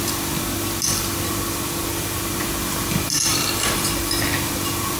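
A few faint clicks of a metal fork against a glass bowl as potato croquettes are turned in beaten egg: one at the start, one about a second in and two close together a little after three seconds, over a faint steady hum.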